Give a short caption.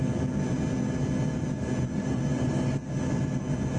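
Cabin noise of a jet airliner climbing after takeoff: the engines drone steadily with a constant low hum and several steady whining tones over the rush of air along the fuselage.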